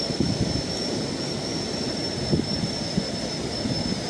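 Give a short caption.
Low, gusty rumble of wind buffeting the microphone, with a thin steady high-pitched whine over it.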